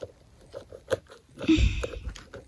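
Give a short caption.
Irregular light clicks and taps of fingers handling a model locomotive on the track.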